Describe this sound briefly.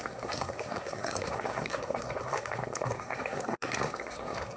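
A pot of lentil and noodle soup bubbling at a steady boil while a ladle scoops soup and pours it into a glass bowl.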